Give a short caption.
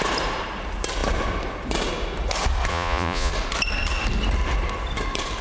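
Badminton rackets hitting a shuttlecock back and forth in a doubles rally: sharp, irregularly spaced hits mixed with footfalls on a wooden sports-hall floor, over a steady low hum.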